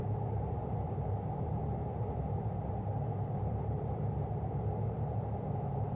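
Steady, even hum and rush with a low rumble underneath, from the fume extractor running over the work while stainless steel pipe is TIG welded.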